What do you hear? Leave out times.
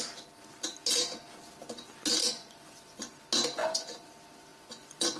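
Adjustable wrench clicking and clinking against a brass pipe fitting as the doped fitting is turned tight into the air compressor tank.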